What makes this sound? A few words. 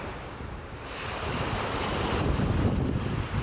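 ocean waves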